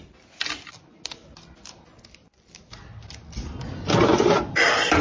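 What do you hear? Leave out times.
Kitchen preparation sounds: water pouring and dripping in spells, broken up by knocks and clinks of dishes.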